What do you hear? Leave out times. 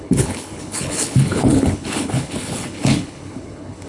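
Cardboard shipping box being opened by hand: irregular bursts of rustling, scraping and tearing of cardboard and packing tape.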